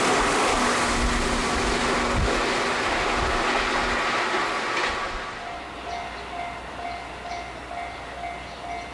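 Electric passenger train passing at speed along the platform, with wheel and running noise that fades away over about five seconds. After that, a quieter background with a short ringing tone repeating about twice a second.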